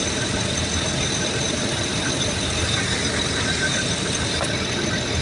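Steady low rumble of cars idling at the lowered level-crossing barriers, with a faint steady high whine and a small tick about four and a half seconds in.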